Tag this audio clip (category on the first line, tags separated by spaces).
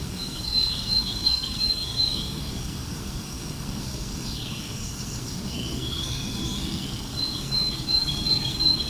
Soundscapes > Nature
data-to-sound sound-installation phenological-recording nature field-recording weather-data modified-soundscape Dendrophone raspberry-pi natural-soundscape alice-holt-forest soundscape artistic-intervention